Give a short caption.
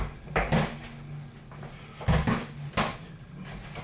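Boxing gloves striking punch mitts in combinations: sharp smacks, often two or three in quick succession, with short pauses between the combinations.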